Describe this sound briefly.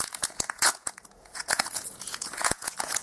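Foil wrapper of a Pokémon trading card booster pack crinkling and tearing in the hands as the pack is ripped open and the cards are pulled out: a dense, irregular crackle.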